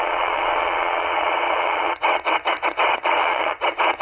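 Static hiss from an XHDATA D-808 shortwave receiver tuned in upper sideband between signals on the 20 m amateur band. About two seconds in, the hiss starts cutting out and back in several times a second as the frequency is stepped up with the tuning knob, the receiver muting on each step.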